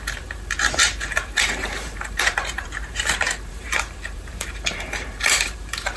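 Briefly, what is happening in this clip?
Fingers and fingernails scratching, tapping and picking at a small cardboard box as its flap is prised open: soft, irregular clicks and scrapes.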